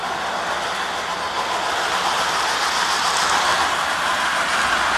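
Lionel LionChief Thomas & Friends O gauge train running on three-rail track, a steady rolling rumble of wheels and motor that grows louder in the second half as the train comes closer.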